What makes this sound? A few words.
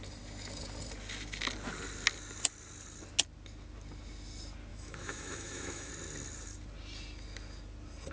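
snoring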